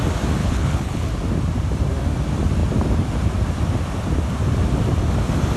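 Wind buffeting the microphone, a heavy low rumble, over the wash of surf breaking on the beach.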